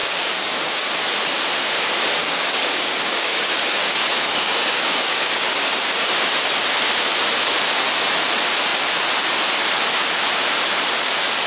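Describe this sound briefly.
Ocean surf breaking on a sandy beach: a steady hissing wash of waves that swells and eases only slightly.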